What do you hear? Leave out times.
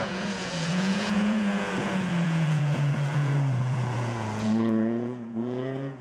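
A rally hatchback's engine as the car approaches on a wet tarmac stage. The engine note drops steadily as it brakes for a hairpin, stays low and stutters through the bend.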